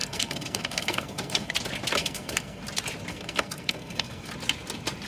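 Hailstones pelting down, a dense, irregular patter of sharp clicks and knocks as they strike the ground and hard surfaces.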